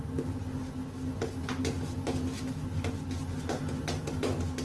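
Shaving brush working lather over a stubbled chin and jaw: a run of irregular small wet clicks and crackles, getting busier from about one and a half seconds in, over a steady low hum.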